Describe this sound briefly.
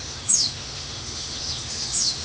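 White-eye (pleci) chirping.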